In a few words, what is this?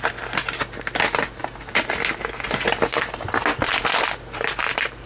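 plastic bag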